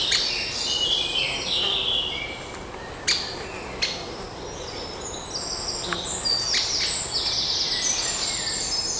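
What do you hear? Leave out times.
Great spotted woodpecker chicks begging for food from the nest, a high, continuous chattering that swells and fades in waves, with a few sharp clicks scattered through it.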